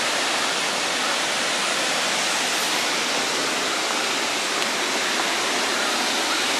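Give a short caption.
A tall waterfall's falling water makes a steady, even rush, with a few faint ticks now and then.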